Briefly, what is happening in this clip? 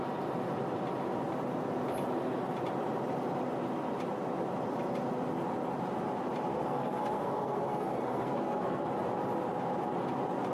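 Steady drone inside a semi-truck's cab cruising at highway speed: engine and road noise, with a faint steady hum.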